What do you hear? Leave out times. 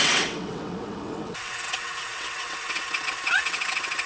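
Hand tools handled on a wooden table.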